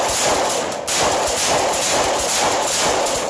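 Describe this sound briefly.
Kel-Tec KSG pump-action 12-gauge bullpup shotgun fired in a fast timed string.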